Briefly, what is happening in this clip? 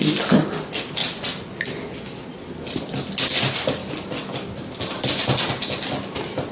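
Hands pressing risen dough balls flat on a floured, parchment-lined baking tray.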